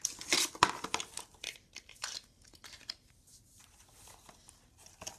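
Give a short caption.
Cardboard and clear plastic toy car packaging being torn open and crinkled by hand.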